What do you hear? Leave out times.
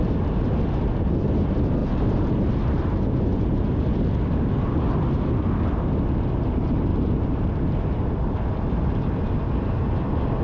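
Steady road noise of a vehicle driving along: engine, tyre and wind rumble, even throughout.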